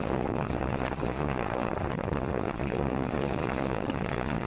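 Wind buffeting the microphone, a loud, steady noise that wavers rapidly in level, with a few faint clicks.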